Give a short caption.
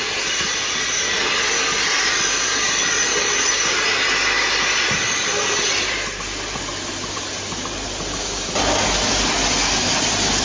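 Milking-parlour machinery: a steady hiss with a low hum underneath, from the milking system's vacuum line and clusters at work. The level and hum shift abruptly a few times.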